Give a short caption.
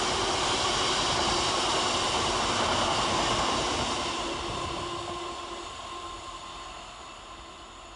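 Class 66 diesel freight locomotive running through at speed with a long train of box wagons.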